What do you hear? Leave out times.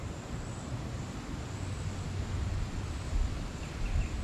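Insects trilling steadily at a high pitch.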